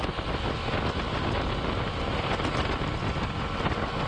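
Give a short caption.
Wind buffeting the microphone of a Yamaha NMax scooter riding at speed, over the steady drone of the scooter's engine and drive.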